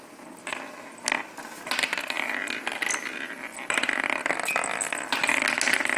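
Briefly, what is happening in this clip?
Small white spinning tops spinning and rattling on a plywood board.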